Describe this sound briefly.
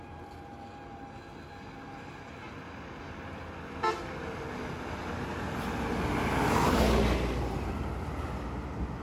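Motor traffic passing close on a two-lane road, with horns sounding.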